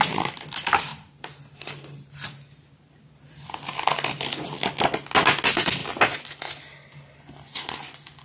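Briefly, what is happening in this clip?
Paper pages of a picture book being handled and turned, rustling and crinkling in about eight short bouts with brief pauses between.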